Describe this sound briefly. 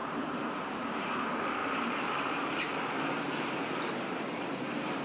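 Deutsche Reichsbahn class 50.35 steam locomotive approaching with a goods train: a steady rush of steam exhaust and running noise.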